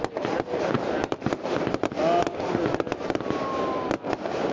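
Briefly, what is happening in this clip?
Consumer aerial fireworks going off in quick succession.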